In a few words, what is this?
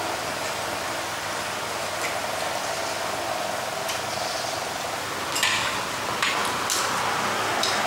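cutlery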